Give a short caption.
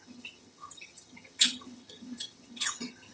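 A person chewing food close to the microphone: about five short, faint wet smacks and clicks scattered through otherwise near silence.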